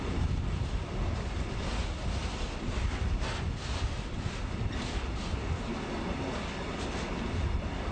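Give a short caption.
A long freight train of bogie hopper wagons rolling past close by: a steady heavy rumble with the repeated clack of wheels striking rail joints.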